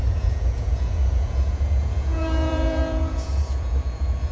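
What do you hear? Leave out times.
EMD GP40 diesel locomotives passing close with a heavy, steady low rumble, while the lead unit's multi-note air horn sounds the grade-crossing signal.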